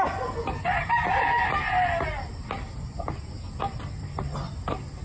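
A short, loud call at the very start, then a rooster crowing once: a single pitched crow of about a second and a half, beginning about half a second in. Faint sharp ticks and a steady high insect chorus run underneath.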